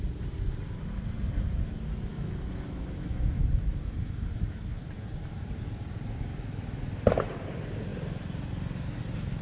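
Wind buffeting the microphone, a steady low rumble. One short sharp sound cuts through about seven seconds in.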